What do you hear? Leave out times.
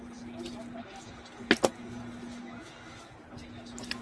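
Craft-table handling noises while ribbon is folded and glued.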